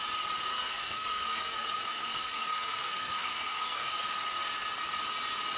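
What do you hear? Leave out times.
Horizontal band sawmill running steadily through a large timber block: a constant high whine over a hiss.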